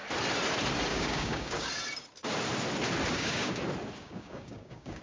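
An SUV crashing and rolling over, with glass shattering: two loud crashes, one after the other, then scattered bits of debris that settle and fade away.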